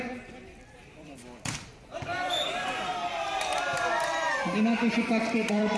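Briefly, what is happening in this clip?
Men's voices shouting and calling out in loud bursts around a volleyball court, with one sharp smack a little past the two-thirds mark.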